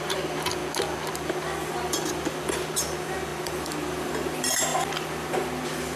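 Metal tongs setting lemon slices into a tall glass of ice cubes: light clicks and clinks of metal on glass and ice, one louder clink about four and a half seconds in, over a steady low hum.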